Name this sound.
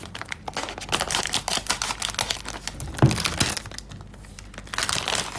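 snack wrapper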